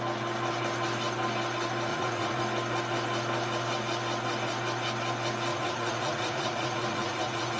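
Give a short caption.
Metal lathe running with a motorcycle engine crankcase turning in its chuck while the case is bored out for a larger displacement: a steady motor hum with an even rasp of cutting over it.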